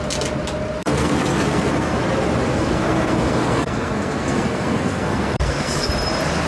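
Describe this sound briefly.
City bus under way, heard from inside the passenger cabin: steady engine and road noise with a whine that rises slightly in pitch as the bus picks up speed.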